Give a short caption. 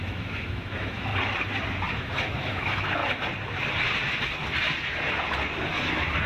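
Cave stream water rushing steadily, with sloshing and splashing as cavers wade through it.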